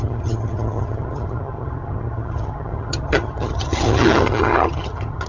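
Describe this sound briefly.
Coarse gritty potting mix being handled and scooped into a large planter.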